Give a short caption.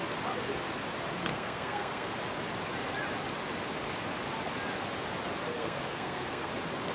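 Heavy rain falling steadily.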